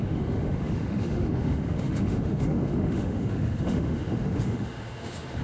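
Amtrak passenger coaches rolling past: a steady low rumble of the cars with sharp clicks from the wheels over the rail joints. The rumble eases a little near the end as the last car goes by.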